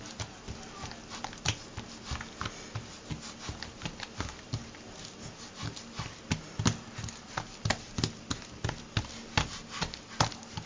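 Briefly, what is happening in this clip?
Oiled hands patting and pressing dough flat on a wooden board.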